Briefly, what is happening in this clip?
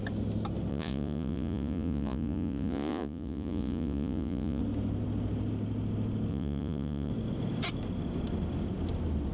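Ford pickup truck heard from inside the cab while driving: a steady low engine and road hum.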